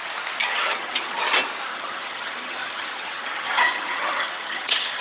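Camp tableware and utensils being handled: a handful of sharp clinks and knocks, the loudest near the end, over a steady hiss.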